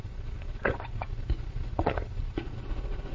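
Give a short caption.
A person gulping water from a glass mug.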